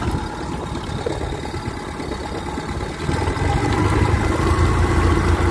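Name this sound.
outboard motor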